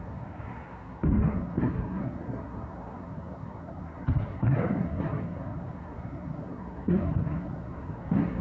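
Distant fireworks shells bursting: about nine deep bangs in small clusters of two or three, each trailing off in a rolling echo. The loudest comes about half a second in.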